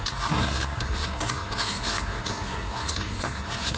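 Close-up chewing of cooked silkworm pupae: irregular wet mouth clicks and smacks, about one or two a second.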